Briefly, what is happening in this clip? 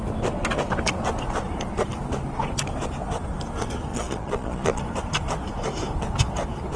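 Close-up chewing and mouth smacking while eating squid, with many short wet clicks.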